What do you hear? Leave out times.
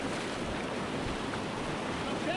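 Fast, flood-swollen river rapids rushing over boulders: a steady, loud whitewater rush.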